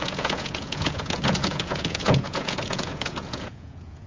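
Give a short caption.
Hail hammering a car, heard from inside: a dense clatter of stones striking the roof and windscreen over the noise of heavy rain.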